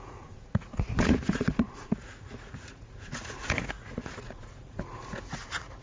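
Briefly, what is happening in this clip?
Handling noise: irregular scrapes, taps and rustles of a handheld camera and hand moving against a clear plastic tub.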